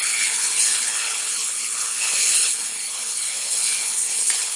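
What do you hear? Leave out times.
Power tool working wood: a steady motor hum under a loud, rasping hiss of cutting or sanding that comes and goes in long stretches, with a few short breaks where only the motor carries on.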